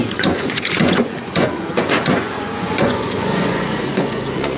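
A string of irregular sharp knocks and clicks. A low steady hum comes in about three and a half seconds in.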